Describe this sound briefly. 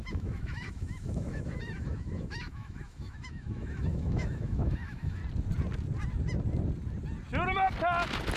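A large flock of snow geese calling overhead, a dense chorus of overlapping honks.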